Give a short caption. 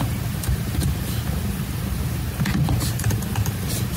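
Grey tabby cat purring softly as a low, steady rumble while being scratched under the chin, with scattered light clicks at irregular intervals.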